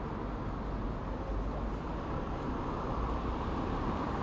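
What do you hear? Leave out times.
Road traffic passing along a town-centre street.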